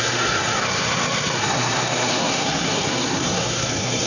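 Engine of an off-road 4x4 running steadily at an even speed.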